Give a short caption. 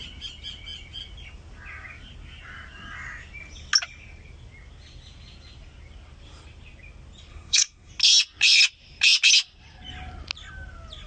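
Caged francolin (teetar) calling.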